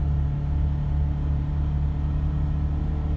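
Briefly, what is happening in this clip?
UTV engine and drivetrain running at an even speed, a steady low drone heard from inside the enclosed cab.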